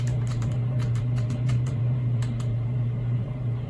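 Computer keyboard keys being pressed in a quick run of about a dozen light clicks over two seconds, stepping a cursor through a menu. A steady low hum runs underneath.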